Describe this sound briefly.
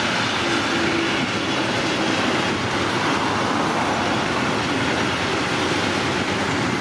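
Long freight train of hopper wagons rolling past.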